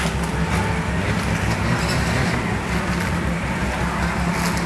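Toyota Land Cruiser Hardtop's engine running steadily at low revs under load as the off-roader crawls up a steep dirt climb.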